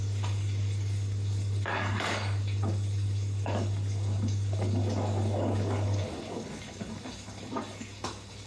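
Metal spoon clinking and scraping against a metal stovetop moka pot as ground coffee is spooned in and the pot is screwed together, with the sharpest clinks about two seconds in and a few lighter ones later. A steady low hum runs underneath and stops about six seconds in.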